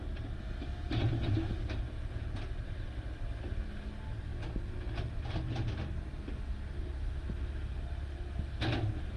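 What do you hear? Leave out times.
Komatsu hydraulic crawler excavator working: the diesel engine runs with a steady low rumble under digging load, with irregular sharp clanks as the bucket and boom dig and scrape soil.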